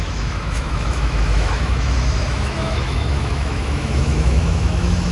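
Steady low engine rumble with no distinct events.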